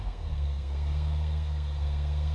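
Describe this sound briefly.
Nissan 300ZX Twin Turbo's 3.0-litre twin-turbo V6 idling steadily just after starting, warming up with a freshly installed aluminum radiator.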